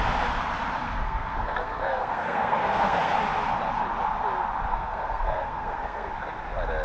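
Airbus A320 jet engines on landing approach, a steady rushing noise with a held tone, under gusty storm wind buffeting the microphone.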